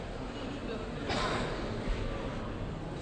cologne, rheinauhalbinsel, schokoladenmuseum, foyer
sonntäglicher ansturm auf das schokoladenmuseum, morgens - kassenpiepsen und eine durchsage
soundmap nrw - social ambiences - city scapes - topographic field recordings